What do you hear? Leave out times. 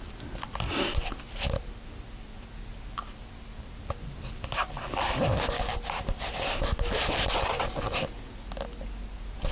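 Samsung WF9700N3W front-loading washing machine on its wool cycle: the drum turns slowly while a wet load of blankets flops and water swishes inside, with a few sharp knocks.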